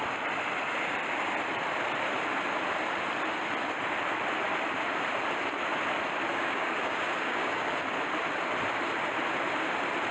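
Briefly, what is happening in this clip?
Mountain stream rushing over rocks and small cascades: a steady, even rush of water.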